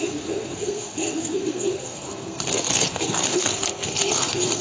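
A hamster scrabbling in dry paper bedding and against the cage wall: light rustling with a quick run of clicks from its claws about halfway through.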